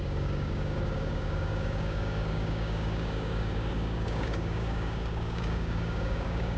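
Adventure motorcycle engine running at a steady speed while riding, with a constant rush of wind and road noise.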